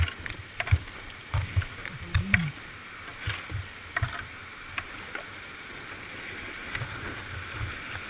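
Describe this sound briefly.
Whitewater creek rapids rushing steadily, heard from a kayaker's helmet camera, with clusters of low thumps and a few sharp knocks as the plastic kayak and paddle bump over shallow rock.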